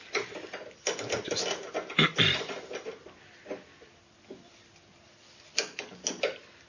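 Steel spanners clicking and clinking on a shock absorber's top nut and lock nut as they are tightened against each other, in irregular clusters with a louder knock near the middle.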